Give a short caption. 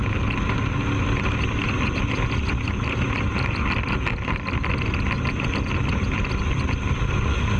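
Bandolero race car's 570cc Briggs & Stratton V-twin engine running steadily at speed around a short oval, heard from an onboard camera on the car's nose.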